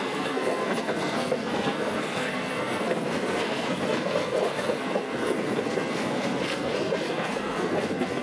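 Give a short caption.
Double-stack intermodal freight cars rolling past close by: a steady, loud sound of steel wheels on rail with frequent clicks as the wheels pass over rail joints.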